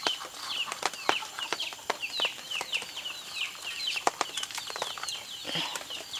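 Chicks peeping in short, high, falling calls, several a second, with light clicks and taps as crisp fried madakku pastries are set down on a steel plate.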